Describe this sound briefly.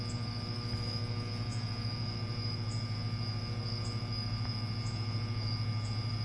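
Microwave oven running with a pen inside: a steady electrical hum, with faint regular ticking.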